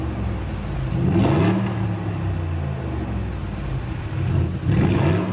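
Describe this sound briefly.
Audi RS Q8's twin-turbo 4.0-litre V8 revved repeatedly, breathing through downpipes with the petrol particulate filters removed. Its pitch climbs and falls with each blip.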